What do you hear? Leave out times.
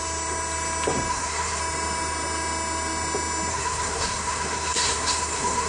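Electric rebar cutting machine running with a steady motor hum, with a few sharp metallic clanks of steel bars.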